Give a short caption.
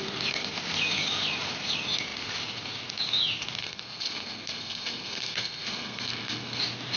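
Green chickpea plants burning on an open fire, crackling with many sharp, irregular pops and snaps.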